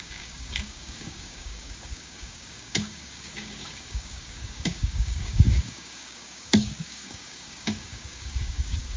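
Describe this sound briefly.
A few scattered sharp clicks and knocks over soft low thumps: objects being handled and set down.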